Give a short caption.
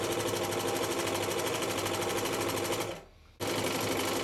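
Chaika-134A electric zigzag sewing machine running fast and evenly, stitching a zigzag test seam.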